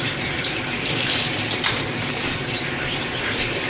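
Gloved fingers poking through flood-coolant-filled pockets and loose aluminium chips: a string of small wet splashes and sharp clicks over a steady hiss.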